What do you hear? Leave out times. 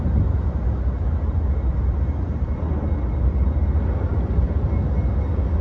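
Steady low rumble of wind on the microphone mixed with the distant sound of CSX freight train Y102's diesel locomotives slowly approaching.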